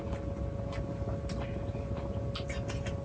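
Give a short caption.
A small dog chewing and crunching a treat, heard as scattered short clicks.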